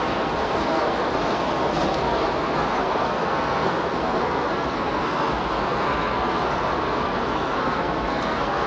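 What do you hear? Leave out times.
Steady, even rushing noise with no distinct events, like a surf or pink-noise masking bed.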